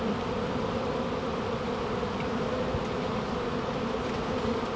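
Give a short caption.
Honey bees buzzing in a steady hum around their opened colony in a wall void, with a few short high chirps now and then.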